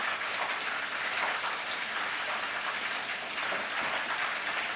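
Battered chicken pieces deep-frying in hot oil: a steady sizzle and crackle.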